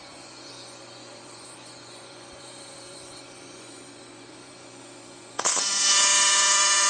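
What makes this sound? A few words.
TIG welder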